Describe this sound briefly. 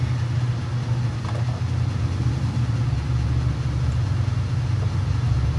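Steady low mechanical hum, with a few faint light clicks.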